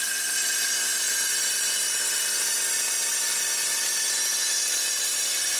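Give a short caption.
Handheld angle grinder cutting through a limestone step cap: a loud, steady high whine with a gritty grinding rasp.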